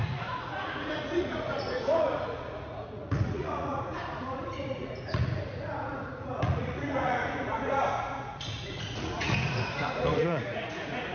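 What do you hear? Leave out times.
Basketball bouncing on a hardwood gym floor during live play, with indistinct voices of players and people in the gym throughout.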